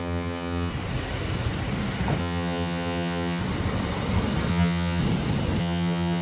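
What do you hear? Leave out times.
Class 156 Super Sprinter diesel multiple unit arriving at a platform.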